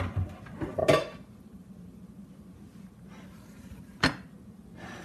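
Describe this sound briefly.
A few irregular sharp clicks and knocks of cookware being handled, over a steady low hum.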